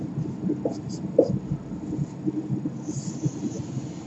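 Marker pen on a whiteboard: a series of faint, short scratching strokes as letters and a line are written, with a slightly longer scratch about three seconds in.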